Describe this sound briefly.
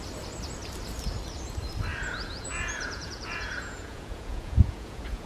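Spring woodland birdsong: small birds singing short repeated high trills and phrases.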